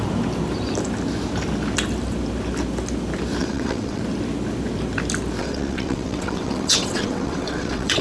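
A person chewing a mouthful of fried chicken close to the microphone, soft and low, with a few short sharp mouth clicks; the loudest comes a little past six seconds in.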